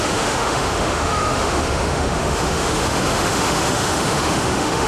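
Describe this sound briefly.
Black Sea storm waves surging and breaking, with strong wind buffeting the microphone.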